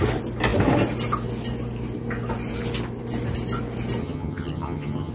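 Vegetables cooking in a covered skillet: faint, irregular ticks and pops of sizzling under the lid, over a steady low hum.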